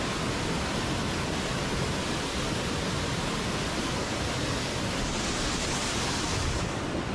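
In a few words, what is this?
waterfall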